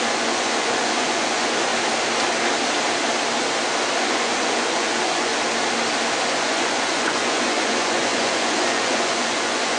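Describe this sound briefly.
Amtrak Superliner bi-level passenger car alongside the track: a steady hiss while it stands.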